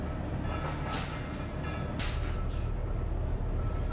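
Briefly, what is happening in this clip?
Large garage drum fan running, a steady loud whoosh with a low hum.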